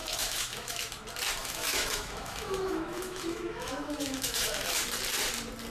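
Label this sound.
card wrapper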